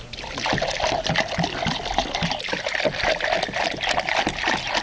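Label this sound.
pouring water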